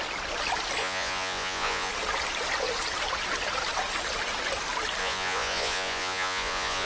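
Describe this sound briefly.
Shallow water running over smooth pebbles: a steady, even trickle with many tiny splashes.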